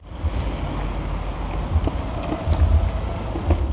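Electric longboard rolling across asphalt: a steady low rumble from its wheels.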